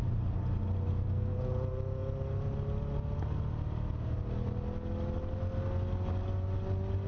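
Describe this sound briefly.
GM Ecotec four-cylinder swapped into a Mazda Miata, heard from inside the cabin, accelerating hard with its pitch climbing in stages through the gears.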